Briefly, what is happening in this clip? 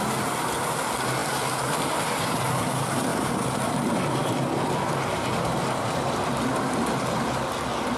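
OO-gauge model steam locomotives running on the layout's track: a steady whirr of the small electric motors with wheels rattling over the rails.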